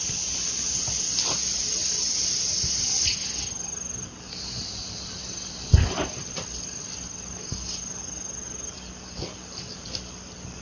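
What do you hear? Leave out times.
Insects calling: a steady, high-pitched buzz, broken into long stretches, with a few sharp knocks.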